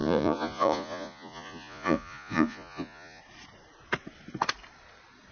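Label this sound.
hand saw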